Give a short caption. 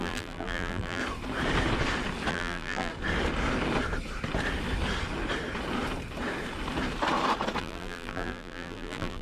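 Pivot Firebird enduro mountain bike rolling down a dirt trail, heard from a chin-mounted camera: a steady rumble of knobby tyres over dirt and stones, with the chain and frame rattling and clattering over bumps.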